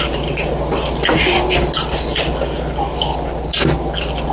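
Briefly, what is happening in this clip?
Close-up chewing of a crisp fried taco: scattered crunches and mouth clicks.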